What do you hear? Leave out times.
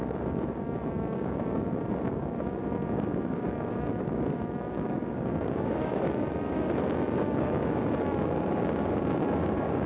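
Parrot Disco fixed-wing drone in flight: the whine of its electric motor and propeller over rushing wind.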